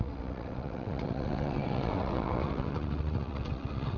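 Motorcycle riding along a road, its engine running under steady wind and road noise on the rider's camera microphone, as it overtakes a bus.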